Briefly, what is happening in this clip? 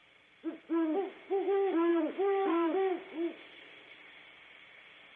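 Great horned owls hooting in three bouts of quick, low, evenly pitched hoots.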